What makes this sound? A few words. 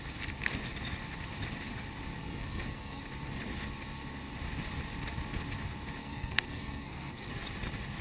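wind and water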